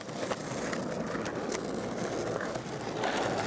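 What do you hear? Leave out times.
Skateboard wheels rolling over rough asphalt, with sharp clacks of the board popping and landing during tricks.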